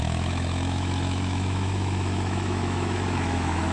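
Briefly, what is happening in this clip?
Farm tractor's diesel engine running steadily under load as it pulls a rotary tiller through flooded paddy mud, its pitch wavering slightly at times.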